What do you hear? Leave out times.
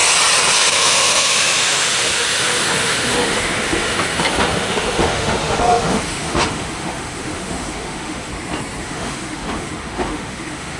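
Steam locomotive No. 850 Lord Nelson hissing loudly as steam vents from its open cylinder drain cocks.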